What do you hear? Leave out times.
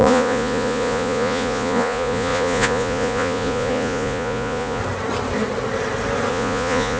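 A honey bee colony humming steadily from an open hive, a layered drone that swells and fades as bees pass close. A few light knocks cut through it.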